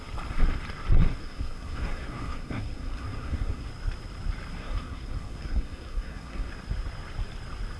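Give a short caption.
Wind buffeting the camera microphone in repeated gusts, with a steady background hiss of lake water lapping at the shoreline.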